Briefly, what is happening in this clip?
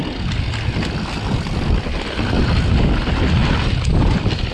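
Mountain bike riding fast down a dirt woodland trail, with wind rushing over the microphone and the tyres rolling over dirt and roots. Frequent short clicks and knocks come from the bike as it crosses bumps.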